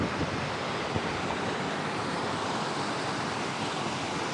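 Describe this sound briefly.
Steady rushing water of a hill stream (burn).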